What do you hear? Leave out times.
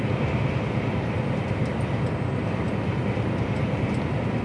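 Steady engine and tyre-on-road noise of an HGV container lorry cruising at speed, heard from inside the cab.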